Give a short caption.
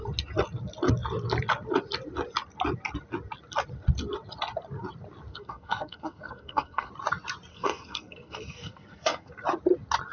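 Close-up eating sounds of people eating soaked rice by hand: irregular wet clicks, lip smacks and chewing, with fingers working the watery rice.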